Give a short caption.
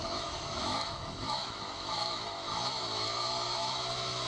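Dirt bike engine running under load on a trail ride, its pitch rising and falling continuously as the throttle is opened and closed.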